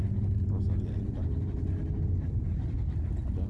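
Steady low drone of a coach bus's engine and road noise, heard from inside the passenger cabin while the bus drives along.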